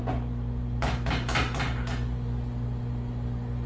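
An egg being cracked against a frying pan: a quick run of sharp taps lasting about a second, starting about a second in.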